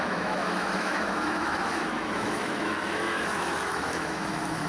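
Engines of a pack of street stock race cars running at speed around the oval track, heard as a loud, steady drone.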